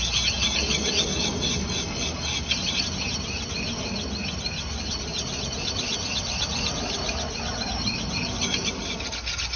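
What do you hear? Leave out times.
A hand-held sharpening stone rubbed in quick, repeated strokes along the steel bit of a Rinaldi Milano carpenter's axe: a steady rasping scrape as an edge is put on it.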